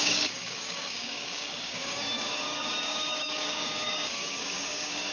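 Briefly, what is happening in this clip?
Metabo HPT jobsite table saw running and cutting half-inch plywood strips: a steady motor whine with the noise of the blade through the wood. The sound jumps abruptly a few times.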